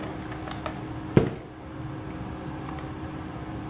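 Paper pieces and craft tools handled on a tabletop: a light click at the start, one sharp knock about one and a half seconds in, and faint ticks near the end, over a steady low hum.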